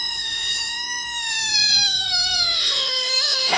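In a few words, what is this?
kitten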